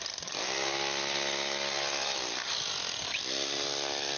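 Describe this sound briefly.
DeWalt SDS Plus hammer drill with a chisel bit hammering into broken concrete and rubble. It runs in about five bursts.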